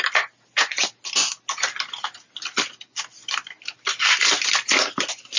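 Hands handling a clear plastic zipper pouch in a cash binder, with the paper bills and challenge sheet inside it: irregular crinkling and rustling in short, uneven strokes.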